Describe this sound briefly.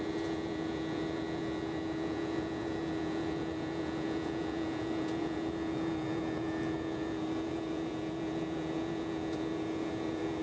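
Airbus A319 cabin noise beside the wing during the climb after takeoff: the jet engines' steady drone, with a strong low hum and several fainter steady higher tones over a rush of air.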